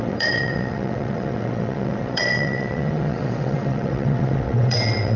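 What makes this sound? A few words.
chime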